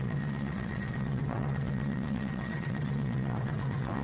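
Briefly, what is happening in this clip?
PzH 2000 self-propelled howitzer running at idle.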